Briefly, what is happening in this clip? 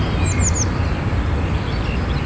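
Airbus A340 BLADE's four CFM56 jet engines as the airliner rolls out along the runway after landing.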